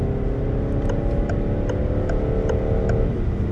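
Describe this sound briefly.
Citroën DS5 BlueHDi 180's 2.0-litre four-cylinder turbodiesel, heard from inside the cabin, under hard acceleration from a standstill.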